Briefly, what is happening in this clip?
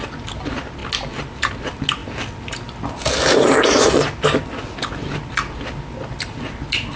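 Close-up eating sounds of a mouthful of watermelon being chewed: many small, wet, crisp clicks.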